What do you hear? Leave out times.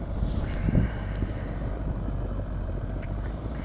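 Common-rail diesel engine of a jeep on oversized tyres running steadily as it crawls forward through deep snow.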